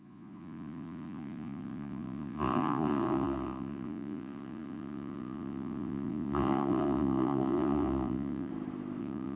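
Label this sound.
car engine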